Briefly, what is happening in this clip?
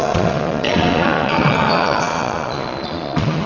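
Basketball game noise in an echoing gym.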